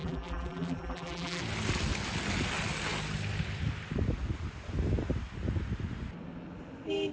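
Street ambience in heavy snowfall: wind on the microphone over passing traffic. About six seconds in it gives way to a quieter, steadier road background, with a brief pitched sound shortly after.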